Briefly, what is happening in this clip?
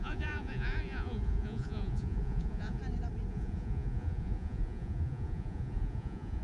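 Steady low rumble of city traffic noise, with people's voices breaking in now and then.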